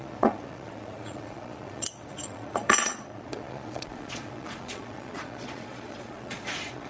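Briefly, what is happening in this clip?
Steel precision parallels and tools being lifted off an aluminium frame and set down on a wooden bench: a knock.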